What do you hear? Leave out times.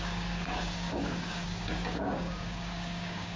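Spoon scraping and knocking in a pan of thick curd chilli fry, its liquid cooked down almost dry, with several scrapes over a soft sizzle. A steady low hum runs underneath.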